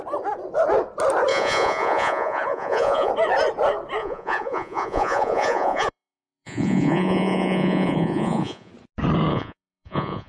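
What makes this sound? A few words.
puppy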